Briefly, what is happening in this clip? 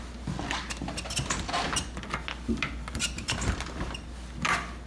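A sliding glass patio door being handled and rolled open.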